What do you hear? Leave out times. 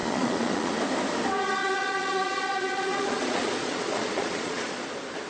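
Passenger train pulling into a station, its running noise building up.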